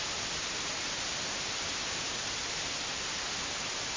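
TV static: a loud, steady white-noise hiss with a sharp, high edge and no change through the stretch.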